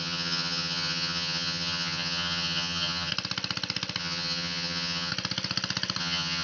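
A small engine running steadily with a fast, even beat of about eight to ten strokes a second.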